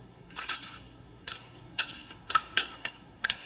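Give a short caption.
A metal spoon scraping drained tuna out of a tin can and knocking it into a ceramic mug.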